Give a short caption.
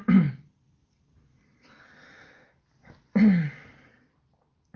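A man making short throaty vocal sounds.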